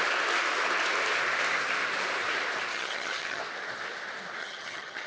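Audience applauding, loudest at the start and slowly dying away toward the end.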